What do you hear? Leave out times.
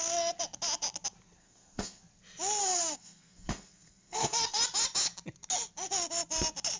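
A baby laughing in repeated fits, about twenty separate bursts of high, squealing laughs. Many fall in pitch, and some break into quick strings of rapid laughs, with short breaths between them.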